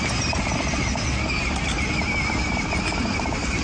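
Children's electric ride-on toy jeep driving over paving stones: a steady whine from its motor over a low rumble of the hard plastic wheels, with light clicks here and there.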